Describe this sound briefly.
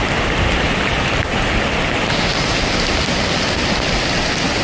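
Steady rain falling, an even hiss sprinkled with sharp individual drop hits.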